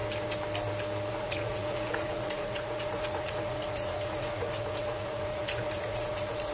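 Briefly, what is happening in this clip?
Mouth chewing sausage.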